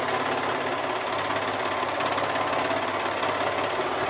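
Brother 1034D four-thread serger running steadily at an even speed, stitching and trimming the edge of a ponte knit scrap as a test seam.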